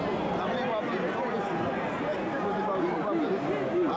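Arena crowd at a boxing match: many voices talking and shouting over one another in a steady babble.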